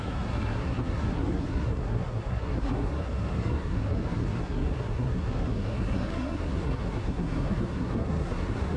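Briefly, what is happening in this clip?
Steady wind rush over the microphone of a moving Kawasaki Z650 motorcycle, with its parallel-twin engine running underneath at an even pace and no revving.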